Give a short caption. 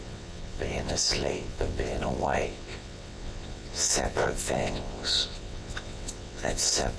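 A man whispering softly close to the microphone, the whispered words broken by several crisp, hissing 's' sounds.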